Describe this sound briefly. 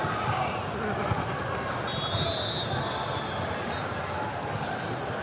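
Busy volleyball tournament hall: many voices chattering, with echoing thuds of balls from the surrounding courts and a few brief high squeaks.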